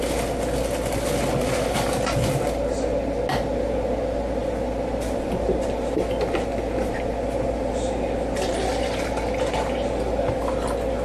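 A plastic cup being handled and set down on a countertop, with a sharp tap about three and a half seconds in and light plastic rustling, over a steady electrical hum.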